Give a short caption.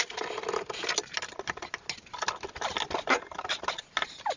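Intermittent clicks, scrapes and light knocks of bar clamps being set and tightened around the glued wooden laminations of a landing-net frame.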